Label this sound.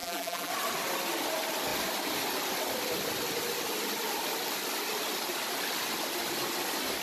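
running water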